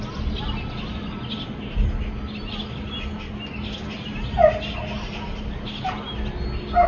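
A dog barking off and on, three short barks in the second half, over a steady low rumble with faint bird chirps; a dull low thump about one and a half seconds in.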